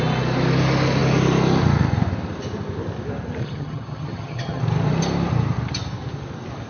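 A motor vehicle engine running nearby, loudest in the first two seconds, fading, then rising again around five seconds in. A few sharp clicks sound over it.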